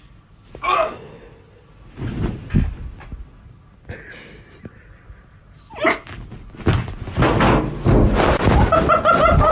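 Husky puppy calling: a short gliding whine about half a second in and another sharp cry partway through. Near the end come loud scuffling and a rapid run of short yips as it scrambles on the bed.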